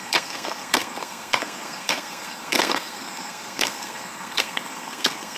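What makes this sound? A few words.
hoe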